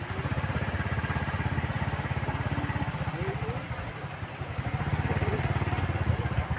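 A small engine running steadily with a low, pulsing sound, dipping briefly about halfway through. A thin high whine runs under it, and near the end a string of quick, evenly spaced high ticks begins.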